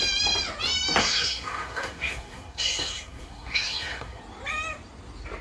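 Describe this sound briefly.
A young cat meowing over and over: about six high-pitched meows.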